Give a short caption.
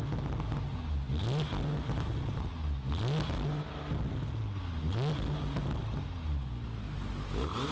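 Porsche Panamera 4's twin-turbo V6, breathing through an aftermarket Armytrix valved exhaust, revved repeatedly while standing still.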